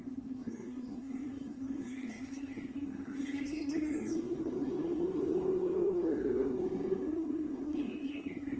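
Small birds chirping in short, scattered calls, thickest twice, over a steady low rumble that swells and eases.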